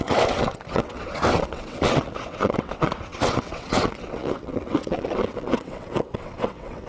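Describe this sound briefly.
Close-miked crunching and chewing of frost ice: dense crackles and crunches throughout.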